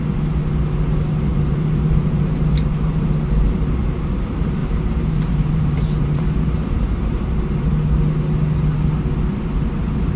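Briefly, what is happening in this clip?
Airbus A319 cabin noise from a window seat: steady engine hum over a low rumble.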